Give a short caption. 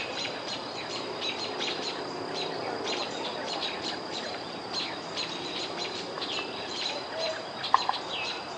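Red-winged blackbirds and American robins giving mobbing alarm calls at a young great horned owl: a steady stream of short, sharp call notes.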